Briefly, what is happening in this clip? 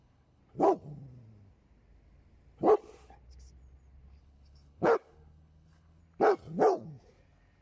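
Dog barking.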